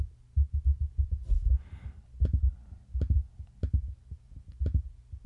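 Computer keyboard typing and mouse clicks: a run of quick, low taps that thins out into separate, sharper clicks.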